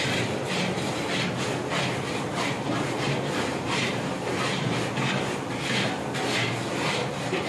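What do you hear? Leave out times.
A ladle scraping and scooping thick carrot halwa against a large metal cooking pot, in repeated scraping strokes at a steady rhythm.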